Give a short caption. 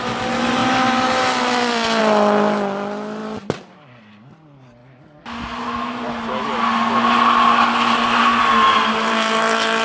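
Ford Focus RS RX rally car's turbocharged four-cylinder engine held at high revs while drifting, the note rising and falling.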